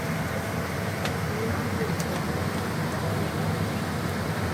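Steady low hum and air rush of an airliner cabin during boarding, with passengers' voices faintly in the background.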